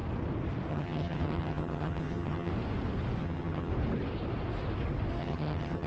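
Off-road motorcycle engine running steadily while riding along a bumpy dirt track, heard from the bike itself, with heavy wind rumble on the microphone.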